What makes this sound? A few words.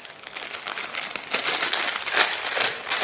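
plastic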